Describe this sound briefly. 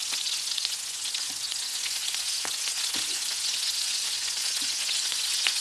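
Minced-meat patties sizzling steadily in hot oil in a frying pan, with a few sharp clicks now and then as a metal fork turns them against the pan.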